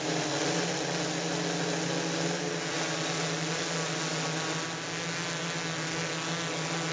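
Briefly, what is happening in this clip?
MikroKopter XL octocopter's electric motors and propellers buzzing steadily, heard close up from the camera it carries.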